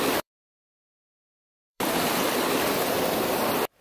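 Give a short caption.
A loud, even rushing noise in two stretches that cut in and out abruptly with a gap of silence between.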